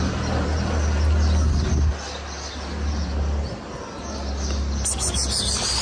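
Outdoor street ambience: a steady low hum that drops away suddenly about two seconds in, then a brief burst of high chirping about five seconds in.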